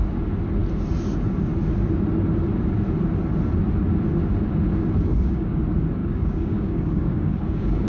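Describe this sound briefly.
Steady low road and engine rumble heard inside a moving car's cabin while cruising. A few faint, brief high-pitched ticks come through.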